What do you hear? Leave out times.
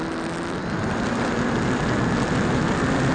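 Brushless electric motor and propeller of a Great Planes Electrifly Super Sportster EP foam RC airplane running in flight: a steady pitched whine over rushing air on the onboard camera.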